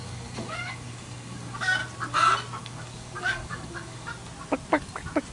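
Chickens clucking in short, scattered calls, ending in a quick run of clucks near the end.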